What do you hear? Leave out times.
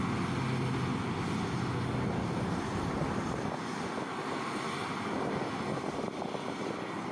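Claas Lexion 670 combine harvester working in the crop, a steady engine and machinery drone.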